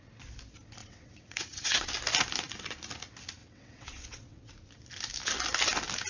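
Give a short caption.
Trading cards being handled and slid onto stacks, with the crinkle of foil card-pack wrappers.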